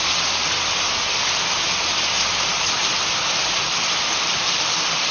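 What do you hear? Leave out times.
Steady rain falling: a continuous even hiss with the odd louder drop ticking through it.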